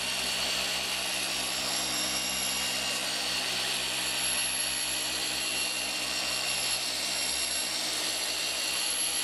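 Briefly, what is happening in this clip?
Rupes LHR21 long-throw random-orbital polisher running at a steady speed with an orange foam cutting pad on car paint: an even whir with a thin high whine over it.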